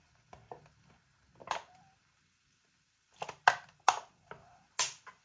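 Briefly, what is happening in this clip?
An aluminium can of sparkling hop water being squeezed to pour it into a glass.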